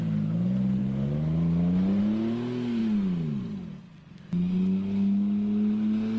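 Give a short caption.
Jeep Wrangler Rubicon's 3.8-litre V6 revving up and falling back again and again as it drives through deep mud.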